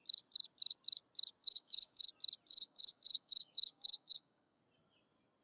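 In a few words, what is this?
insect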